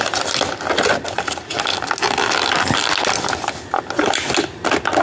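Handling noise from small glass gel-polish bottles and their cardboard box: a run of light clicks and knocks, with a stretch of scraping and rustling about halfway through.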